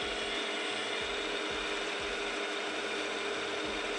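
Milling machine running at a steady pitch, its 0.5 mm radius end mill cutting an oil groove along a lathe carriage saddle.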